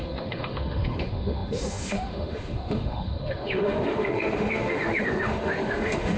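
Young puppies whimpering: a quick run of short, high squeaks, each falling in pitch, starting about halfway through.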